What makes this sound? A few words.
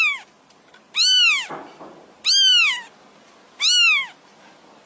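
cat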